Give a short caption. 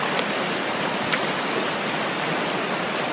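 Steady rush of a shallow river running over rocks and riffles.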